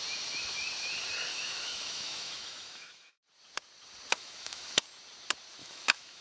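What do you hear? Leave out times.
Campfire of wet wood crackling.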